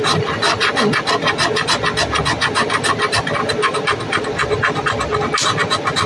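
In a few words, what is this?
lottery ticket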